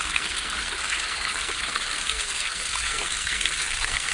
dresden, hauptstraße, small classic fountain
soundmap d: social ambiences/ in & outdoor topographic field recordings